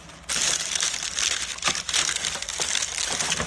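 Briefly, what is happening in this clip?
Trash being rummaged through in a dumpster: plastic bags, bubble wrap and cardboard rustling and crinkling, with irregular knocks and clatters as boxes and plastic bottles are shifted.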